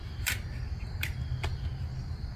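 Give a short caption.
A handful of short, sharp plastic clicks and knocks as a battery mini chainsaw is handled and turned over.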